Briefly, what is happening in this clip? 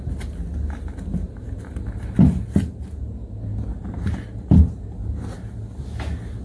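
A high-top sneaker being laced by hand on a tabletop: small rustles and clicks of the lace being drawn through.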